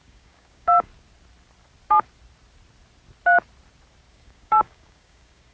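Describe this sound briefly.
Touch-tone desk telephone being dialed: a faint click.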